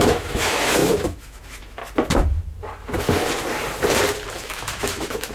Cardboard Box Wrapping Paper Open Close
Bag, Box, Cardboard, Floor, Paper, Place, Plastic, Unboxing, Wrapping